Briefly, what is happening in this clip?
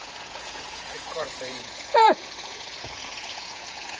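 Steady trickle of water from a small garden water feature.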